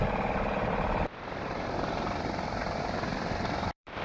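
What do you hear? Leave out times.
An engine runs with a steady droning hum. The sound breaks off abruptly and resumes several times, where the footage is cut.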